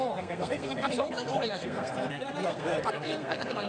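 Speech only: a man talking in Japanese over the chatter of a crowd in a large hall.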